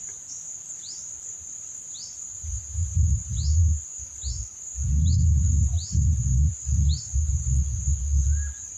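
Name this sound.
crow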